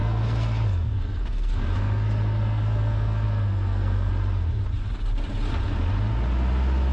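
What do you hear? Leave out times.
Small fishing boat's engine running steadily.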